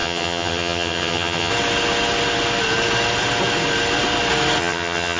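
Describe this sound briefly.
Metal lathe running under power while a tailstock drill bit cuts into the spinning workpiece, a steady motor-and-gear whine.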